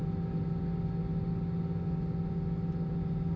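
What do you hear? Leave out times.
Steady hum inside the cabin of an Airbus A319 standing at the gate, a constant drone with several unchanging tones and no rise or fall.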